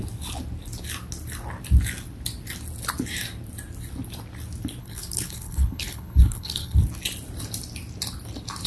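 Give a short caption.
Children chewing barbecue chicken drumsticks: faint, irregular clicks of biting and chewing.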